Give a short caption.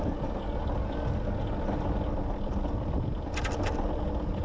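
Steady rush of wind and riding noise on the microphone of a moving bicycle.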